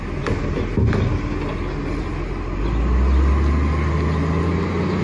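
Side-loading recycling truck's mechanical arm emptying a wheelie bin: a sharp clank, then a heavy thud about half a second in as the bin is shaken against the hopper. About two and a half seconds in, the truck's diesel engine drone rises and holds steady.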